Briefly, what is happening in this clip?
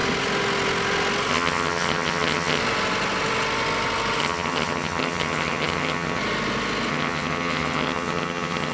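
Gradall telehandler's diesel engine running under load as it lifts and carries a heavy steel beam, its speed rising and falling several times.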